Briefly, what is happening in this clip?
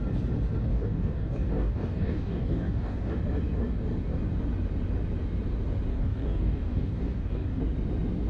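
Intermodal freight train's well cars rolling past at steady speed, their steel wheels running on the rails in a continuous loud noise heaviest in the low range.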